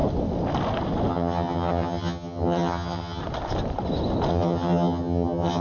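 Mountain bike riding fast down a dirt trail: a continuous rough rumble of tyres and rattling bike, broken by several sharper knocks from bumps in the second half.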